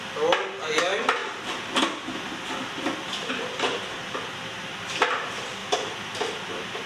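Kitchen utensils and containers knocking and clinking, eight or so sharp knocks at irregular intervals over a steady background hiss.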